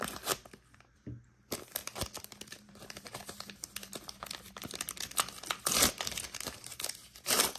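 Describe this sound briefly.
Wrapper of a trading-card pack being torn open and crinkled by hand. A few short crackles come first.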